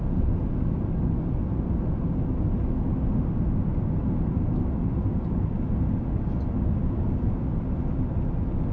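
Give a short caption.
Steady engine and tyre noise heard inside the cab of a vehicle driving at a constant speed, a continuous low rumble with a faint hum.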